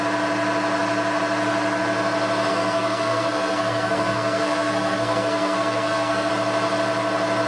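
Metal lathe running at a steady speed while a tool faces the end of a 4140 steel round bar. Its drive gives a steady whine of several tones over a faint hiss of cutting.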